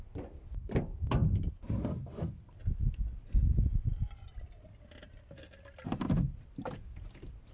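Clunks and knocks of camp cooking gear being handled, and water running from a plastic jug's spigot into a small metal camp pot.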